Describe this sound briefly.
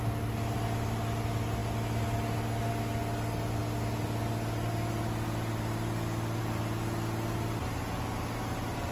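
A houseboat's engine running steadily under way: a low, even drone over a hiss.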